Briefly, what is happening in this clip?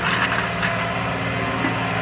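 Excavator grapple crushing a pile of wooden pallets: wood cracking and splintering in irregular bursts over the steady run of the machine's diesel engine.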